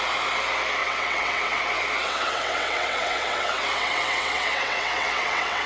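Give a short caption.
Handheld hair dryer running steadily with a whirring hiss.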